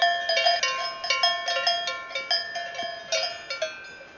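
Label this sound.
cowbell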